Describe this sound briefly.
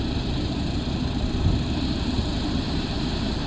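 Diesel engine of an Ammann ASC100 single-drum roller running steadily as the roller drives over the aggregate base, compacting it.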